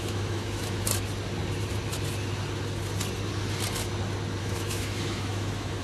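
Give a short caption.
A fin comb drawn through the bent metal fins of a chiller's condenser coil, giving irregular short scratchy clicks as it straightens the fins, over a steady low hum.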